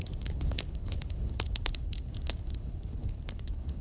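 Wood fire crackling, with many irregular sharp pops over a low rumble.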